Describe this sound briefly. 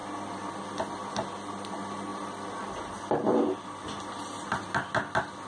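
A steady electrical hum with a few light clicks.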